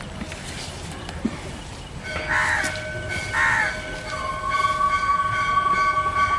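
A distant horn sounds a long, steady note made of several tones, starting about one and a half seconds in and beginning to slide down in pitch near the end. Two short cawing bird calls come over it about a second apart.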